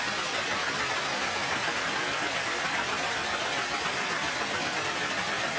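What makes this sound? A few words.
gunfire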